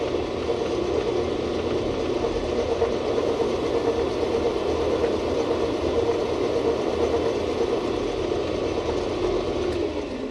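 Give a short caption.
Grizzly G0602 bench lathe running under power while turning a steel bar.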